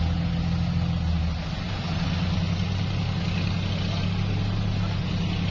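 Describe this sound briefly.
Loaded dump truck's diesel engine running as the truck manoeuvres and reverses.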